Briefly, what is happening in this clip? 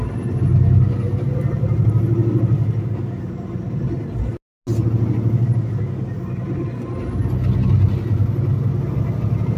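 Semi-truck's diesel engine heard from inside the cab, pulling away from a stop and accelerating, its note rising and breaking as it works up through the gears.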